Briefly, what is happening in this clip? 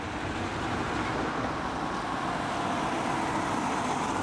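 Classic cars driving past one after another on a cobbled street, with engine and tyre noise.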